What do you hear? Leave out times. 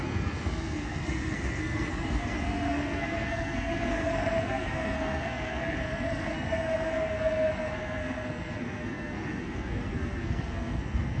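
Double-deck electric passenger train pulling into a station platform.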